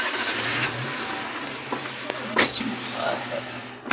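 Car engine starting and settling into a steady idle, with one loud sharp thump nearly three seconds in.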